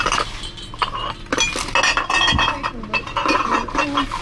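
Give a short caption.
Hard junk being rummaged through in a dumpster.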